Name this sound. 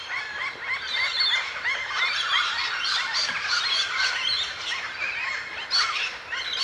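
birds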